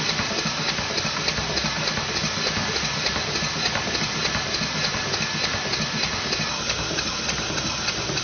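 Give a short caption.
Stuart Twin Victoria twin-cylinder model mill engine running on compressed air: a fast, even stream of exhaust chuffs over a steady hiss, with light ticking.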